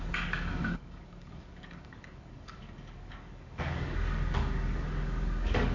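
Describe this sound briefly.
Small clicks and rustles of insulated wire and plastic being handled while a wire is fed into a miniature circuit breaker's terminal and led to the terminal strip of a plastic pump panel box.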